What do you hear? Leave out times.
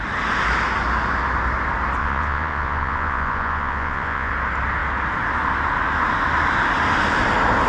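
Continuous road traffic noise.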